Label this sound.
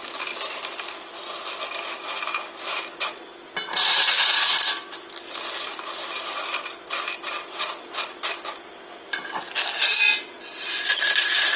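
dried garlic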